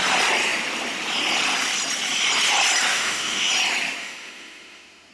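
An express train of LHB coaches passing at speed: a steady rush and rattle of wheels on rails that swells and dips, then fades away from about four seconds in as the last coach goes by.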